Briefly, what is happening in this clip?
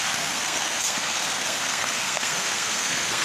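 Steady hiss of rain falling, with the rush of the flooded, muddy river beneath it.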